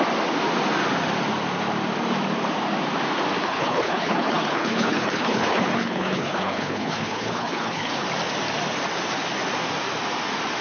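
Small surf breaking and washing up the sand at the water's edge, a steady wash of noise, with the general chatter of a crowded beach behind it.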